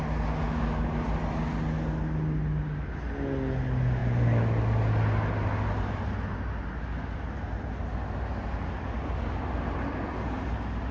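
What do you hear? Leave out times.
Single-engine aerobatic propeller plane's piston engine and propeller droning overhead during a smoke-trailing display.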